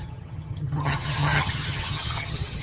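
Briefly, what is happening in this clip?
Kitchen tap running into a stainless steel sink during hand dishwashing, a steady rush of water with occasional sharp knocks and clatter of dishware against the sink.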